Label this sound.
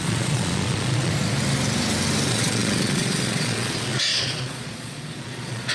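parakeet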